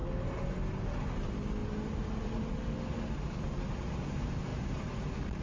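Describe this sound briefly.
Car engine heard from inside the cabin during a full-throttle 0–100 km/h run.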